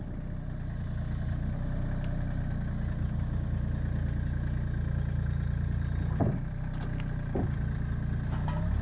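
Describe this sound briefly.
Compact tractor's diesel engine running as its front-loader grapple carries and loads logs, the engine speed shifting now and then.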